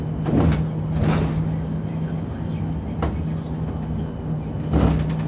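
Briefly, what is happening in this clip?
Steady low drone of a coach's engine and road noise heard from inside the passenger cabin.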